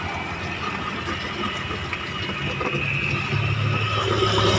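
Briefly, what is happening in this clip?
Road traffic.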